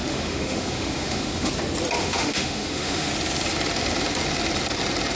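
Industrial sewing machinery running steadily, with a few sharp clicks about two seconds in.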